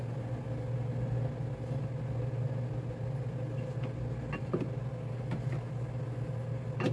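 A steady low machine hum, like a motor or engine running, with a few faint clicks about four and a half seconds in and near the end.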